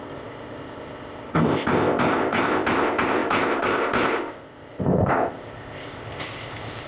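Claw hammer striking fast, about four blows a second for a dozen or so strokes, fixing stacked bottle caps onto a wooden stick to make a lagerphone. After a short pause comes one more brief burst of noise.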